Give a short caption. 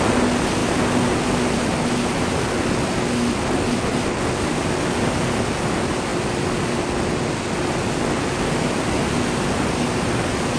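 Onboard sound of a ParkZone T-28 Trojan electric RC plane in flight: a steady rush of wind over the belly-mounted camera's microphone, with the thin hum of the motor and propeller underneath.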